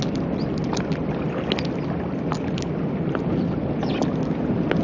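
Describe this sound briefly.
Steady low rumble with a hum running under it and many short, sharp ticks scattered through it, starting just after a brief moment of silence.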